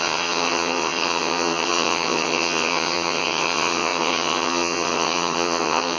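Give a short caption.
Herzog ballast hopper cars of a freight train running past at speed, a steady loud noise of steel wheels on rail.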